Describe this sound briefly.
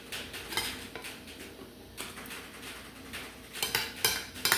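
Metal spoon clinking and scraping against a soup bowl while eating soup.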